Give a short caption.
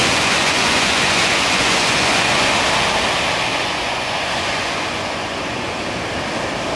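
Shinkansen bullet train, a 100 series, approaching along the platform track.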